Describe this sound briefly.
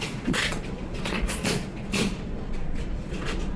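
Hands handling and pressing the parts of a RadioLink A560 model airplane as a glued board piece is fitted into the airframe: scattered rustles with sharp clicks and taps.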